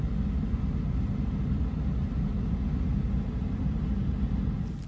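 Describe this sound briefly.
Steady low vehicle rumble heard from inside a pickup truck's cab.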